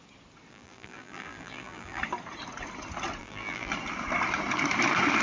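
A child's bicycle rattling and clicking as it rides up close on a dirt track, growing louder from about two seconds in.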